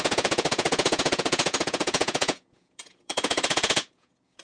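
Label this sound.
hammer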